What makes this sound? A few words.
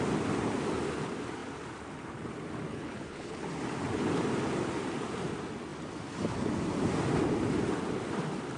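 ocean waves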